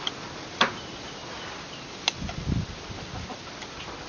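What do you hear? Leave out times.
A knife slicing a cucumber against the thumb.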